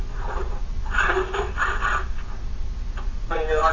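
Indistinct speech in short phrases over a steady low hum.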